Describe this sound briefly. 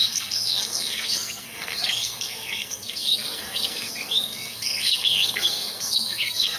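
Many wild birds chirping and calling at once, a dense chorus of short, quick, mostly falling notes that never stops.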